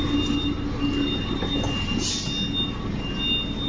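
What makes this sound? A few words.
reversing alarm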